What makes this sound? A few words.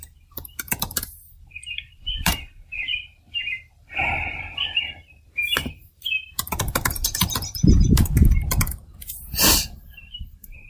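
computer keyboard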